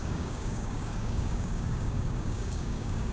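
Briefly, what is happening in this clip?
Steady rush of water from a hose rinsing shampoo off a car's roof, with a low rumble under it.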